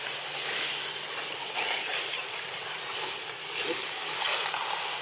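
Outdoor background hiss, steady throughout, with a few faint clicks and rustles.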